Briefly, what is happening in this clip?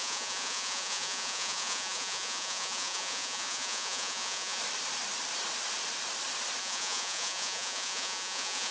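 Waterfall pouring down a mossy rock face.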